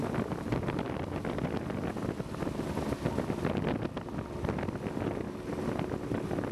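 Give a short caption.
Outboard motor driving a small aluminium boat along at a steady speed, with a steady drone and wind noise on the microphone.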